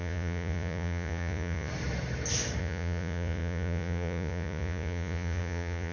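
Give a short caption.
Heavy diesel semi-truck engines running steadily at low parade speed.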